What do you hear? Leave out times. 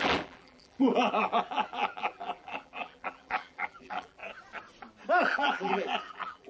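A man laughing hard.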